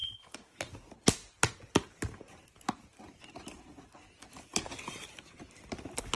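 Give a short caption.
Scissors cutting into a cardboard toy box, a string of sharp, uneven snips and clicks.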